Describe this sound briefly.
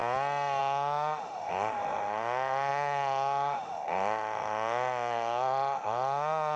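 Maestro mini chainsaw's small two-stroke engine running hard while ripping lengthwise through a big sengon log.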